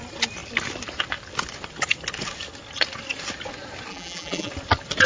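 A knife cutting meat by hand over a pot: scattered small clicks and taps, with a louder sharp knock near the end.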